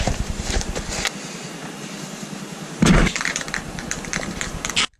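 Crinkling and crackling of plastic and cardboard packaging as a mask package is handled and opened, with a louder crackle about two and a half seconds in. The sound cuts off suddenly near the end.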